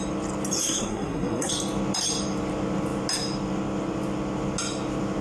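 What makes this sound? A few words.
fork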